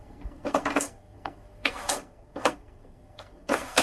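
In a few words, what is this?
trolley handle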